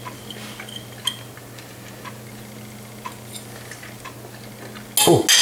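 Light clicks and scrapes of a metal fork against a dish as mashed potatoes are picked up, with a short loud breathy vocal sound near the end.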